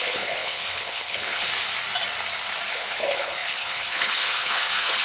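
Hot oil sizzling in a stainless-steel kadai as cubes of mukhi kochu (taro) and potato are dropped in, with a few light knocks. The sizzle swells about four seconds in as more pieces go into the oil.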